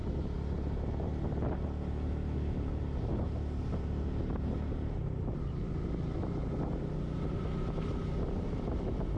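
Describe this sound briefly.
Motorcycle engine running while riding at a steady pace, its note rising and falling a little, with wind rushing over the microphone.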